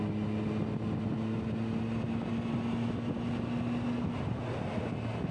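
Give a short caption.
Triumph Tiger 1200's three-cylinder engine running at highway cruising speed under a steady rush of wind and road noise, its note slowly rising and falling a few times as the throttle changes.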